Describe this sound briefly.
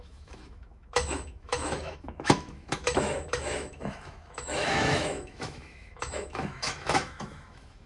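Thin stainless-steel sheet cylinder being worked and shifted between the wheels of a swage-wheel (bead-rolling) machine.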